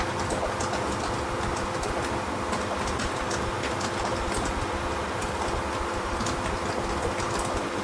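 Irregular light clicks and ticks, several a second, from hand soldering: a soldering iron tip and tweezers touching a gold SMA connector and circuit board. Underneath runs a steady hum.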